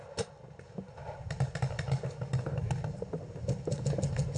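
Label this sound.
paintball marker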